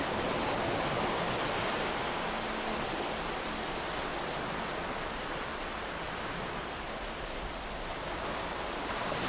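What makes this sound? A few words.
ambient noise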